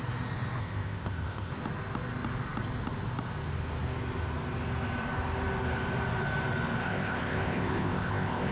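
Steady hum of traffic and machinery. In the first half there is a run of faint, evenly spaced light taps from a brick being tapped down under a mason's level, and a steady high tone joins about halfway through.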